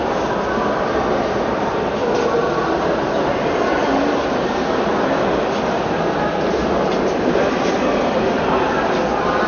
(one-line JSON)
{"title": "Platz der Republik, Berlin, Germany - Bundestag Dome", "date": "2013-10-06 18:48:00", "latitude": "52.52", "longitude": "13.38", "altitude": "46", "timezone": "Europe/Berlin"}